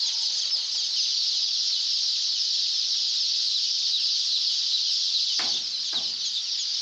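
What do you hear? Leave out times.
Hundreds of young chicks in a brooder shed peeping all together in a dense, unbroken high chorus.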